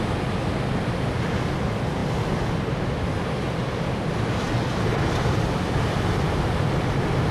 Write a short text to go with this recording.
On the coast, Sound of the waves, Zoom H2n MS +XY